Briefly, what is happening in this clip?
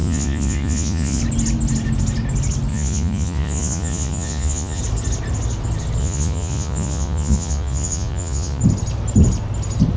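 American robin nestlings begging at the nest: a few calls early.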